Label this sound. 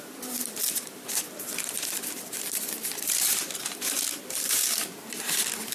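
baking paper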